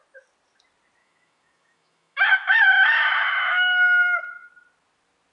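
A rooster crowing once, about two seconds long, ending on a steady held note. A few faint, short bird calls come just before, near the start.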